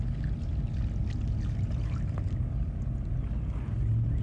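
Steady low outdoor rumble with a few faint ticks, growing louder about four seconds in.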